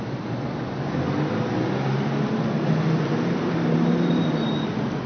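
Steady city traffic noise with a low hum that swells in the middle.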